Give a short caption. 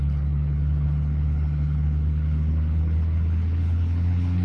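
Turbo-diesel pickup engine heard from inside the cab. It runs steadily.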